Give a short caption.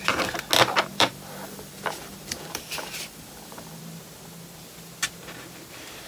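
Desk work with paper and a pen: cards being handled and slid across a wooden desk, with scattered taps, knocks and rustles.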